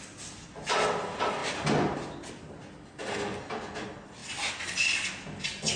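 Heavy equatorial telescope mount being moved by hand on its pier: a series of metal scrapes and knocks, about one a second.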